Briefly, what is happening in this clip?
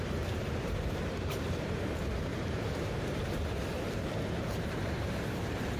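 Steady rushing of a fast, choppy river, mixed with wind buffeting the microphone.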